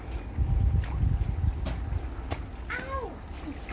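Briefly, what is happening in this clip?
Slime and water sloshing as a child climbs out of a paddling pool.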